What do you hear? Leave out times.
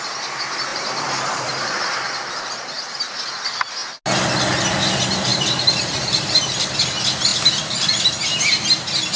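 Cattle egret nesting colony: many chicks' high-pitched squealing calls overlapping in a dense, rapid chatter.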